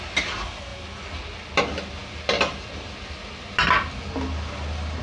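Tomato-onion masala sizzling in oil in a metal kadai while a spatula stirs it, with a few sharp knocks of the spatula against the pan, the loudest a quick double knock about three and a half seconds in.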